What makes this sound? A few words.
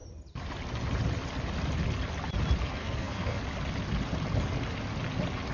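stream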